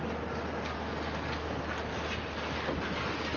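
CAT 374F demolition excavator with its Cat C15 diesel running steadily under load, a hydraulic whine fading about half a second in. Its crusher jaws crunch concrete, with scattered crackles and knocks of breaking and falling debris.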